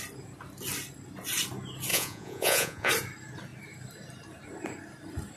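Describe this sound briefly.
Kitchen knife slicing raw pork on a wooden cutting board: irregular short strokes and scrapes of the blade through the meat and against the board.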